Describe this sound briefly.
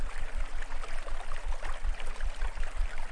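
Recorded stream water running steadily, with a low hum beneath it that pulses rapidly; the water serves as the masking track of a subliminal affirmation recording.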